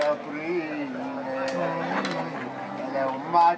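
Piano accordion playing soft held chords that change a couple of times, under people talking, with a few sharp clicks.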